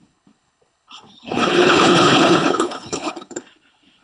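Sewing machine stitching in one short burst of about two seconds, starting about one and a half seconds in and tapering off to a stop, after a brief click at the very start.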